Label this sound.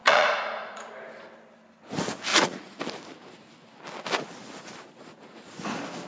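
knocks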